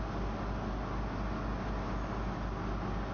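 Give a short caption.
Steady mechanical drone with a low, evenly pulsing hum, like an engine or motor running, loud enough to cover the soft tapping of the flour sieve.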